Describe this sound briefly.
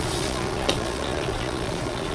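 Food sizzling in a hot wok over a gas burner.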